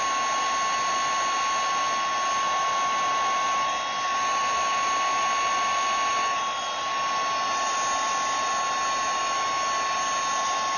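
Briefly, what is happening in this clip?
Craft heat tool running steadily, a fan hiss with a steady high whine, heating snow-marker puff paint so that it swells into raised 3D snow.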